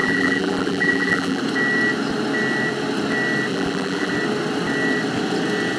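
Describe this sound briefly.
Ponsse Elephant King forwarder's diesel engine running as the machine moves.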